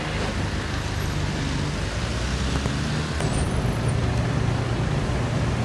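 Road traffic in a jam: the engines of queued cars and minibuses idling and creeping forward, a steady low engine hum under road noise.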